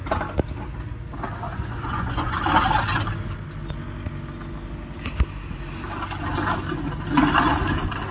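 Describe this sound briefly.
Mini excavator's engine running steadily, with irregular crashes and scraping as it breaks up building debris.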